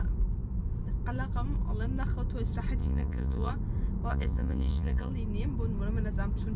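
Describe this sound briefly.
A woman talking over the steady low rumble of road noise inside a moving car's cabin.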